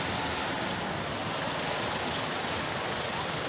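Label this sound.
traffic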